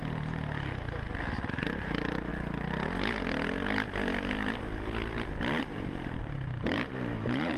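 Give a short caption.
Motocross bike engine heard on board at race pace, revving up and down over and over as it accelerates, shifts and backs off for turns.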